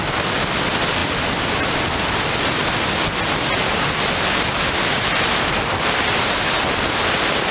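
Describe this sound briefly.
Strong wind blowing across the camera microphone, a loud, steady rushing noise.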